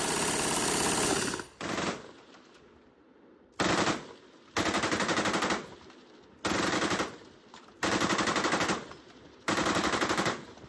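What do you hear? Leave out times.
MG-42 machine gun firing at a very fast rate.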